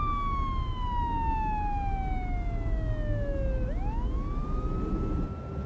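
A faint emergency-vehicle siren wailing: its pitch falls slowly for about four seconds, then sweeps back up and holds.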